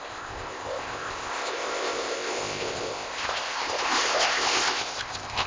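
Sea surf washing over coastal rocks: a rush of water that builds, is loudest about three and a half to four and a half seconds in, and eases near the end.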